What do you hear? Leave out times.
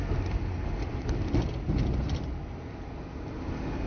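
A motor vehicle's engine running with road noise.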